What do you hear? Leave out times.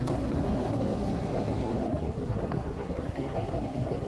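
Riding noise on a moving motorcycle: wind rumbling steadily over a chest-mounted phone's built-in microphone, mixed with engine and traffic sound.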